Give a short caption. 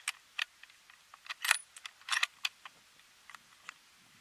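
A scatter of light metallic clicks and clinks from gear being handled close to the microphone.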